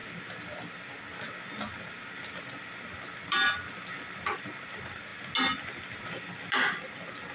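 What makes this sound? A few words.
spoon and wok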